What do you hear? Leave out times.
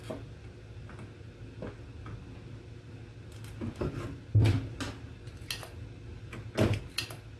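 Sporadic clicks and knocks of hand tools against a TV power-supply circuit board as two glued-down electrolytic capacitors are desoldered and worked loose.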